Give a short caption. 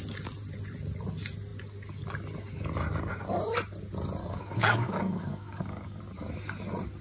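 A black cat licking and nibbling at its paw with small wet clicks.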